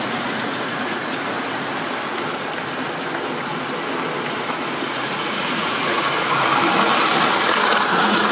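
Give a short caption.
A model railway train of tank wagons running past on the track.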